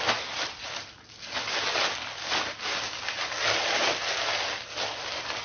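Crinkling and rustling of embroidery pieces and their wrappings being handled, with a brief lull about a second in.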